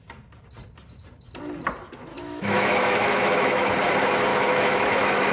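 A few faint clicks, then about two and a half seconds in, a Gaggia Magenta Plus automatic coffee machine starts running with a loud, steady mechanical buzz and hiss that cuts off near the end.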